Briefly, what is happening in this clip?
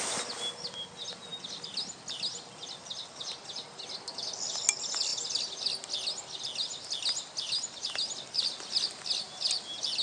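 Birds calling in a meadow: a dense, continuous run of short high chirps.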